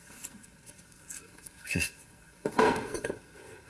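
A single sharp metallic clink of a metal hand tool with a brief ring, about three-quarters of the way through, followed by a couple of light ticks; before it, only faint handling of cotton in the seam.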